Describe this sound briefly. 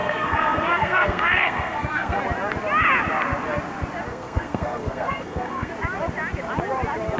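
Many high children's voices shouting and calling out at once on a youth soccer field.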